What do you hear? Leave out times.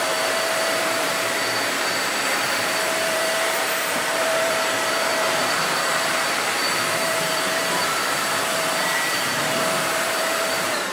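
A Deerma DX700 600 W corded stick vacuum runs steadily with a high motor whine over a dense rushing air noise.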